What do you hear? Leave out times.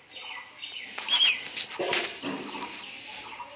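Small bird chick peeping: a few short, high calls that fall in pitch.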